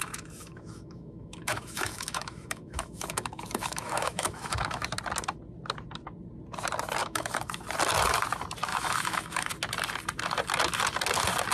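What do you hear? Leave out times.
Bursts of typing on a computer keyboard.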